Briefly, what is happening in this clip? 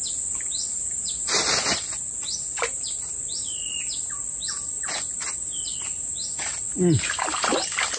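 A steady, high-pitched insect drone from the forest.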